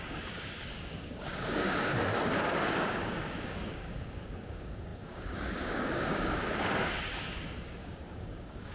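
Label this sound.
sea waves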